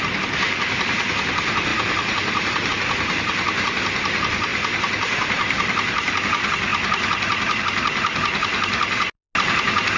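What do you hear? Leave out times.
Automatic hog ring (C ring) making machine running, feeding wire and forming rings in a rapid, steady clatter over a low hum.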